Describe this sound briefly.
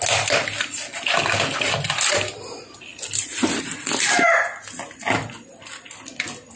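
A knife cutting a whole raw chicken in half on a wooden chopping board: irregular knocks of the blade against the board, with wet scraping and tearing of meat and bone between them.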